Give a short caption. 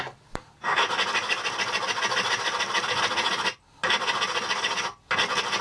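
Hand file rasping back and forth across the steel peen of an old hammer head held in a vise. Long runs of strokes are broken by short pauses.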